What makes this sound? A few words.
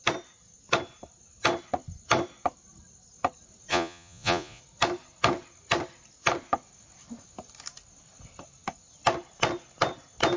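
wood chopping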